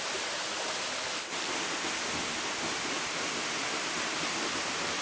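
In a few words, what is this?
waterfall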